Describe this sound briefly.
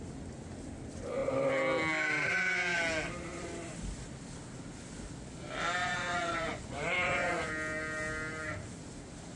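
Hungry sheep bleating for their hay, several wavering calls overlapping in about five bouts.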